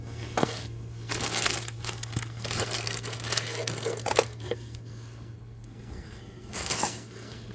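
Plastic litter being picked up and crumpled by hand: irregular bursts of crinkling and rustling about half a second in, through the middle stretch, and again briefly near the end.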